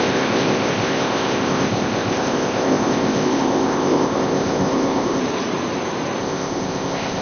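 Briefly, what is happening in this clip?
Steady, unbroken high-pitched drone of insects in the surrounding forest.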